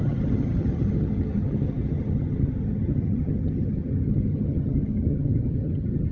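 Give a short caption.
Steady low drone of a river cruise ship's engines, with a constant deep hum that neither rises nor falls.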